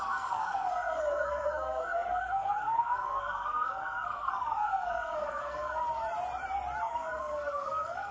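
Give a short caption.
Several emergency-vehicle sirens sounding at once and overlapping.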